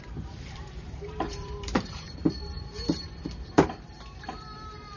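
Heavy kitchen knife chopping through a small tuna onto a round wooden chopping block: about five sharp knocks in the second half, the loudest about four seconds in. A steady ringing tone sounds alongside the chops.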